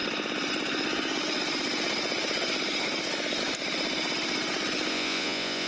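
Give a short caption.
Single-cylinder diesel engine of a two-wheel walking tractor running steadily while the tractor drives along.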